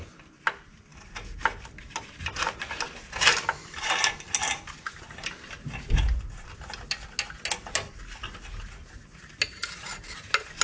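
A spanner clicking and scraping against the steel injector pipe nuts on a diesel injection pump as they are turned: a run of small irregular metal clinks with a couple of brief rasping rubs.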